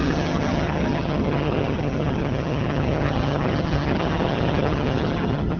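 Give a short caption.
Dirt bike engine revving.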